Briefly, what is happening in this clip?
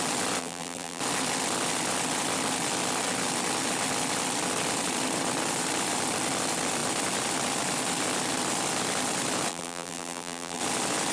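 Racing car engines running steadily.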